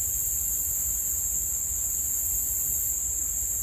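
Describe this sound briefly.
Steady high-pitched insect chorus, a continuous shrill drone with a slight pulsing.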